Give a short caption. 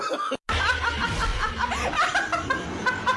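A woman laughing hard in rapid, high-pitched bursts.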